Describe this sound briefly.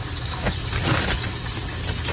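Steady sizzle of breaded flounder fillets frying in hot oil, with a plastic zip-top bag crinkling and rustling at times as shrimp are shaken in it to coat them in fish-fry breading. A few sharp clicks.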